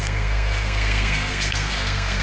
3. julij 2013
tišina se pne skozme
koža, ki počiva
skoz tišino ljubezen molči